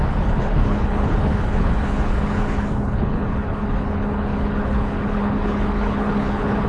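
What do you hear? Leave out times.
Car driving along the road, heard from a camera mounted on the hood with wind reduction on: a dense low rumble of road, tyre and wind noise.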